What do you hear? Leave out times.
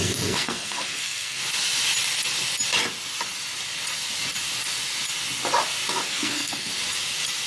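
Prawn heads sizzling in a metal pan with a steady hiss as the water from the prawns cooks off, a perforated steel spatula scraping and tapping against the pan in frequent sharp clicks.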